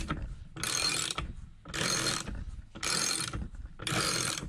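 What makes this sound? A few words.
ratchet wrench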